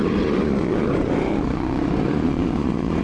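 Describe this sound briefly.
Motorcycle engine running while under way, a loud steady drone that wavers slightly in pitch as the throttle changes.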